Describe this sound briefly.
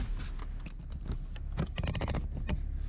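Bedding being handled in a truck's back seat: rustling.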